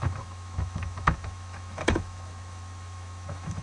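Keystrokes on a computer keyboard: a handful of separate key presses, the loudest about one and a half seconds in and a few more close together near the end, over a steady low hum.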